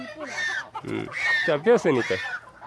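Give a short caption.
An African goose, caught and held in a person's arms, honking again and again in distress. A person's voice is mixed in among the calls.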